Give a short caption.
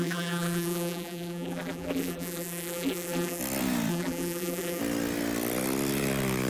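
Engines of Honda ATC three-wheelers revving up and easing off again and again, about eight rises in pitch, as they ride on snow.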